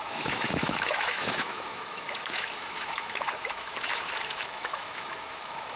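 A hooked grayling splashing at the surface as it is reeled in toward the bank, over the steady rush of river water, with scattered light clicks and a louder cluster of them about half a second in.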